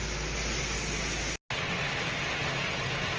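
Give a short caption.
A sewer jetting truck's engine and high-pressure water pump running steadily under pressure.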